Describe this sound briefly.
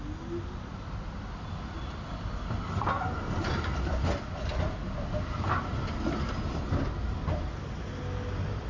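Tram running along street rails, its wheels rumbling louder as it comes close.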